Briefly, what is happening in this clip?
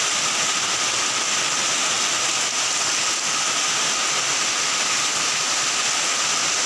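Heavy rain pouring down steadily, a dense even hiss that holds at the same level throughout.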